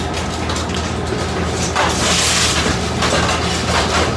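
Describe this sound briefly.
Cookware being handled on a stove and counter: scattered knocks and clatters of metal pans.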